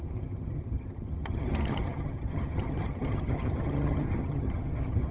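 Road and engine noise heard inside a Ford Explorer driving on a snowy road. About one and a half seconds in there is a knock, then the rumble grows louder with clatter for a couple of seconds as the tyres run over a railway level crossing.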